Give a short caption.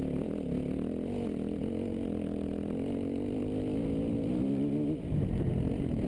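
Dirt bike engine pulling uphill under load, its pitch wandering with the throttle.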